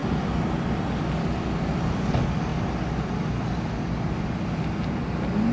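Steady low rumble of road traffic and vehicles, with no distinct single event standing out.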